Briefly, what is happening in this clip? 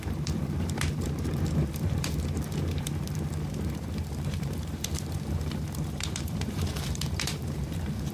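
Wood campfire crackling, with irregular sharp pops from the burning logs and a few louder snaps, over a low steady hum.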